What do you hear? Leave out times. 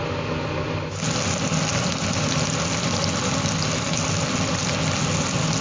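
A pot of chicken papaya soup bubbling at a boil.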